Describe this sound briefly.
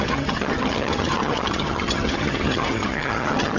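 Trek Slash full-suspension mountain bike riding fast down dirt forest singletrack: knobbly Bontrager Kryptotal tyres rolling and scrabbling over loose dirt, with constant rattling and knocks from the chain and frame over bumps. A heavy low rumble of wind buffets the microphone throughout.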